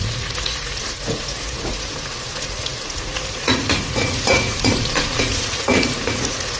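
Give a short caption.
Vegetables frying in hot oil in a pot, grated carrot among them: a steady sizzle with the scrapes and clicks of stirring.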